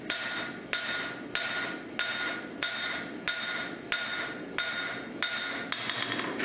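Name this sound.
hammer on anvil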